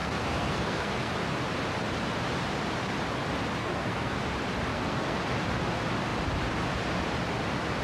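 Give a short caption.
Steady wash of sea surf: an even, unbroken hiss with no single wave standing out.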